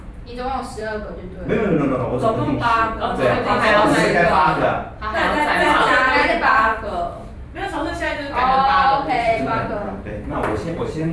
HU's Art, Taipei City - Discuss
Group of young people are meeting to discuss, Sony PCM D50 + Soundman OKM II